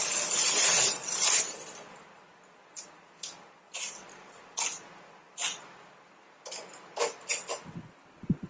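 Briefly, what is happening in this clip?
Silver Reed SK830 knitting machine's carriage, coupled to the ribber carriage, pushed across the needle beds.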